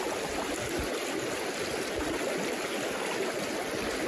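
A shallow, low salmon river flowing fast over a rocky bed close to the microphone: a steady, even sound of running water.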